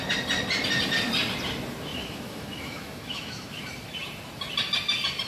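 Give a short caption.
Hornbill cackling.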